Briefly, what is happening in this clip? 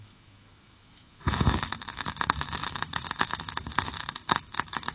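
Vinyl 45 surface crackle, a thump and a few sharp clicks as the record is changed.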